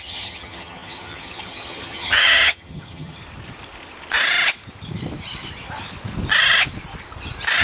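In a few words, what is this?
parrot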